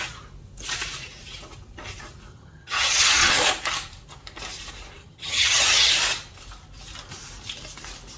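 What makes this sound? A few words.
knife cutting paper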